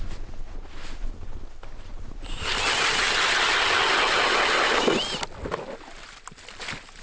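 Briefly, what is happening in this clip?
Wind rumbling on the microphone.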